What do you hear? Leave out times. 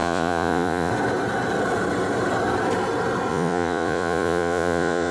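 Steady engine drone, even in level, with no break or change in pitch.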